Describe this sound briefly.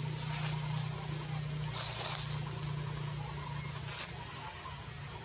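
Steady, high-pitched drone of insects calling in the trees, with a low steady hum underneath and a few faint clicks.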